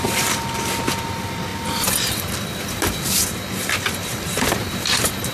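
Bags being pushed into an airliner's overhead bin: a few knocks and scrapes of luggage against the bin, the loudest about two and a half and four and a half seconds in, over a steady low cabin hum.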